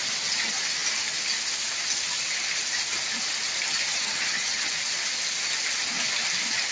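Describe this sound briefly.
Steady rain falling, heard as an even hiss of drops on the ground, leaves and paving.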